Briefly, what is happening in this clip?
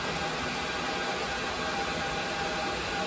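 Cooling fans of running rack-mounted server equipment: a steady whir over an even hiss, with a few thin steady whining tones in it.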